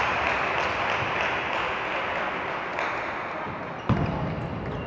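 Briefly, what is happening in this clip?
Table tennis balls clicking off paddles and the table in scattered, sharp knocks, over a steady din of voices and play from other tables echoing through a large sports hall.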